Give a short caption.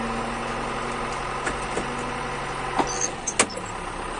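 Farm tractor engine running steadily while driving across a field, heard from the driver's seat, its pitch shifting now and then with a few sharp knocks and rattles.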